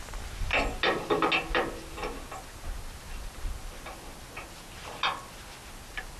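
Metal clinks and clicks of tractor hitch hardware being handled: a quick run of clanks with a brief metallic ring about a half to two seconds in, a few light ticks, then a single sharp click about five seconds in.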